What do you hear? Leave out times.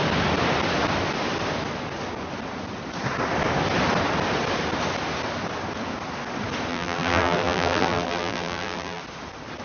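Small waves breaking and washing up a sandy beach.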